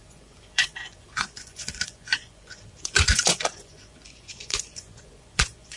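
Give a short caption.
A utility knife blade shaving thin flakes off a dry, hard bar of dark soap.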